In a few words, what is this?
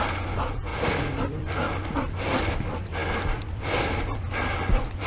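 breathing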